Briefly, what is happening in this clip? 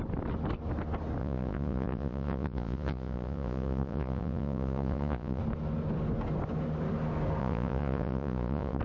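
Outboard motor of a small polyethylene jetboat running steadily under way, with wind noise on the microphone.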